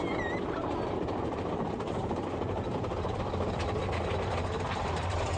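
Big Thunder Mountain Railroad mine-train roller coaster running along its track: a steady rumble and rattle of the cars, with wind buffeting the phone microphone. A brief high squeal at the start and some clattering about four seconds in.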